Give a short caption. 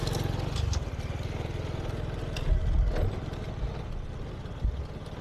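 Small moped engine running steadily at low speed.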